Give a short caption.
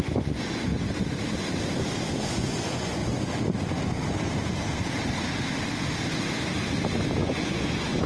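Rough Black Sea surf breaking and washing over a pebble beach: a continuous rush of waves and foam that swells and eases, with wind on the microphone.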